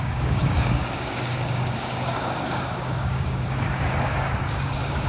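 Small waves washing onto a sandy beach with a steady surf hiss, under a low wind rumble on the microphone.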